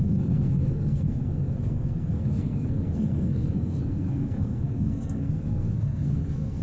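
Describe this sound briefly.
Pesa Foxtrot tram running at speed, heard from inside the passenger cabin.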